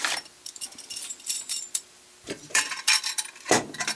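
Small metal conduit connectors clinking together and a plastic parts bag crinkling as one is picked out, then a sharp metallic click as the connector meets the steel electrical box about three-quarters of the way through.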